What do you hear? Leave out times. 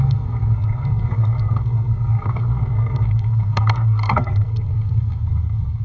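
Steady low rumble of wind and road noise on a GoPro Hero 4 Silver carried on a moving bicycle, with scattered sharp clicks and rattles.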